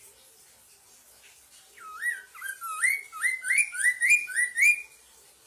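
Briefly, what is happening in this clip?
Caged poksay mandarin (a laughingthrush) singing: a quick run of short high notes.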